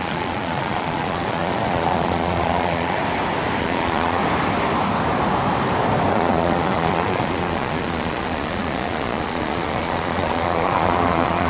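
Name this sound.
road traffic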